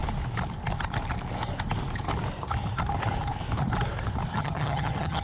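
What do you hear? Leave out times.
A rapid, irregular run of sharp clicks and knocks over a steady low rumble.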